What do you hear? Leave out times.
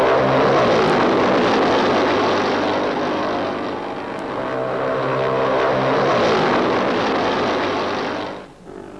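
Racing motorcycle engine running hard at high revs.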